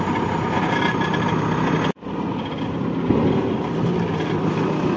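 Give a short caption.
JCB 3DX backhoe loader's diesel engine running under load as the front bucket pushes and spreads soil, its speed rising and falling.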